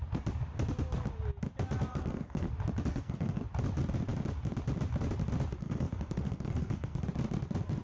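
Aerial fireworks finale: a loud, dense barrage of shell bursts and crackling, many bangs a second without a break.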